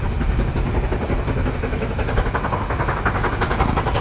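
Steam locomotive hauling a passenger train, its exhaust beats coming through as a fast, even chuffing that grows louder over the second half, over a low steady rumble.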